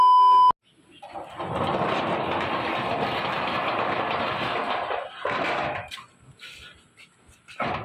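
A loud steady test-tone beep lasting under a second, from a TV colour-bars transition, then a loud even hiss for about four seconds. Near the end come a few sharp metal clicks and clanks from a steel gate latch being worked by hand.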